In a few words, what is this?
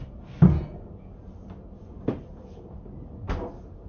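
drawer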